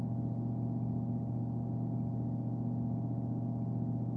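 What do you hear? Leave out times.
2015 NuTone 696N bathroom exhaust fan motor running steadily: a constant electric hum with a strong low drone and a row of fainter, higher tones above it.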